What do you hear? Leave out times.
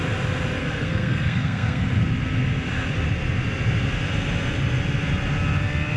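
Honda CBR600RR's inline-four engine running at speed under a heavy rush of wind noise.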